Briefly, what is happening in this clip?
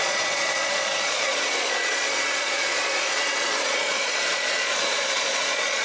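Handheld hair dryer running steadily with a motor whine, blowing wet acrylic paint across a canvas.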